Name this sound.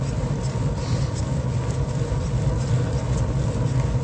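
bicycle riding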